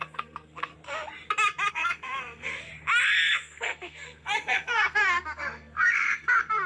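High-pitched giggling laughter in many quick bursts, bending up and down in pitch, with the longest and loudest laugh near the end.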